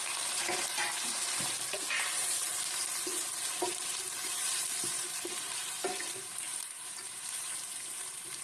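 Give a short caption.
A few spoon knocks against a pan over a quiet background.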